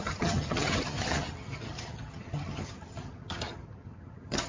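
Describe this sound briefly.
First, crinkling and knocking as a cardboard box and plastic wrap are handled.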